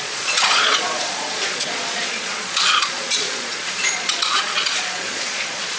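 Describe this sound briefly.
Steady sizzle from a teppanyaki hot plate, with several clinks of a metal spoon against a small steel saucepan and ceramic plates as sauce is spooned out.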